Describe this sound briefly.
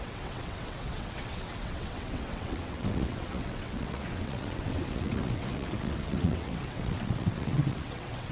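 Steady rushing of a small waterfall pouring into a rock pool.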